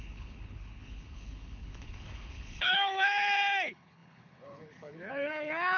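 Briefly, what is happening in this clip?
A low steady rumble.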